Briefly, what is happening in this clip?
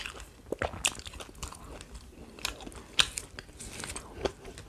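Close-miked chewing and crunching of rice and fried food eaten by hand, with many irregular sharp crunches throughout.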